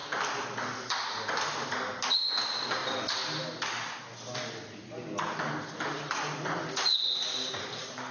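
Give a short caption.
Table tennis rally: the ball clicks off the paddles and bounces on the table again and again in an irregular stream of sharp ticks, with voices talking in the background.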